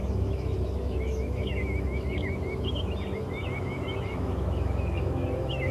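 Small birds chirping: many short, high chirps in quick runs throughout, over a low, steady hum of held tones that gains a higher tone near the end.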